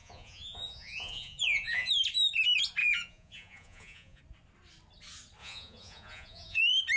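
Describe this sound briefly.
Oriental magpie-robin singing.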